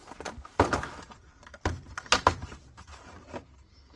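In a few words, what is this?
hand tools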